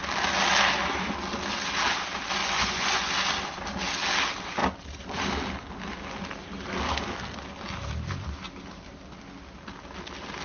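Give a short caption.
New sponges full of liquid-soap foam being squeezed and kneaded by gloved hands in a basin.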